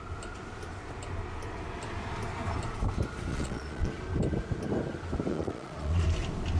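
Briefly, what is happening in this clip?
Cabin noise of a Jaguar I-PACE electric robotaxi driving in city traffic.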